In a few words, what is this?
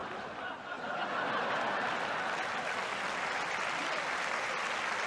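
crowd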